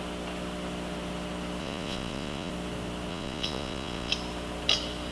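Steady electrical mains hum, with three short sharp clicks in the second half.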